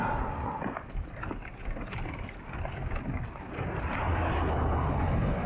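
Road traffic: a vehicle passes, swelling and fading about four to five seconds in. A few sharp clicks sound through the first four seconds.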